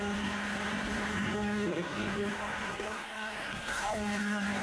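Handheld immersion blender running steadily at one pitch, its blade blending an olive-oil, spice and herb marinade in a glass bowl.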